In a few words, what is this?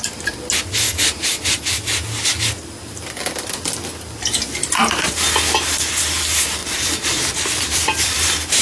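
sander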